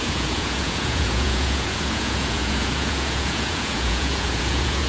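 A river rushing through a rocky gorge below: a steady, even roar of water with no let-up. It is loud enough to drown out faint voices.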